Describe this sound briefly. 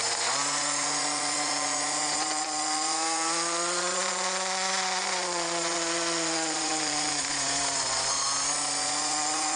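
Racing kart engine heard on board at race pace, its pitch dropping for the corners and climbing again on the straights.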